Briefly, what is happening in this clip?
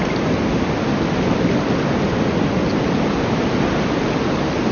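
Strong blizzard wind blowing in a steady, even rush, with no gusts or breaks standing out.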